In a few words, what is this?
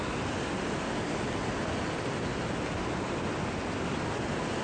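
waterfall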